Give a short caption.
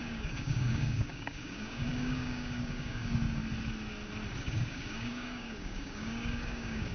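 Jet ski engine running at speed, its note rising and falling over and over, with rushing wind and water noise.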